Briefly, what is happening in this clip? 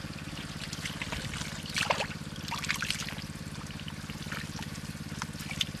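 Water trickling and pouring, with scattered small splashes and knocks, over a steady low hum.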